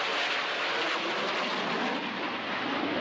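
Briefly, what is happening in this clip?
Jet engines of a formation of military jets (F-35A, F-22, F-16 and A-10C) passing overhead: a loud, rushing roar with a whine that falls in pitch.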